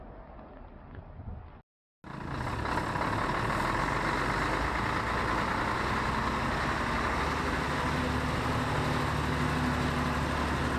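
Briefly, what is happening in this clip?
Scania diesel semi-truck pulling a box trailer, driving past with its engine running steadily.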